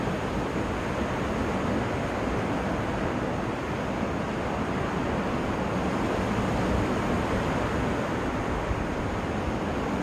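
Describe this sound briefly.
Lake surf washing onto a freshwater beach: a steady wash of waves that swells and eases gently.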